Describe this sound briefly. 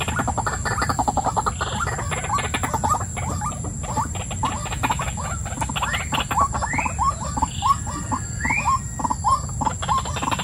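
White-breasted waterhens calling.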